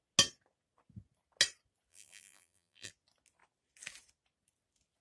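A person eating at close range: a few sharp crunches as food is bitten and chewed, the two loudest about half a second and one and a half seconds in, with fainter chewing clicks after.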